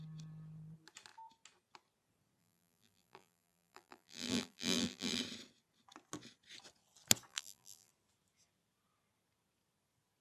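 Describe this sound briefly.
Handling and key presses on a basic keypad mobile phone on a table.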